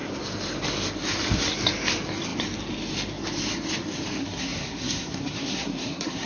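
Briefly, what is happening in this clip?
A glass jar set down on a plastic tabletop with a sharp knock.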